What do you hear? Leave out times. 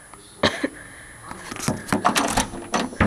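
A few separate sharp clicks and knocks.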